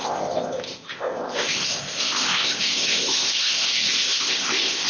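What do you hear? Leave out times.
Water poured from a plastic dipper (tabo) splashing over a person and onto a tiled bathroom floor, in repeated pours broken by short pauses to scoop more from a bucket.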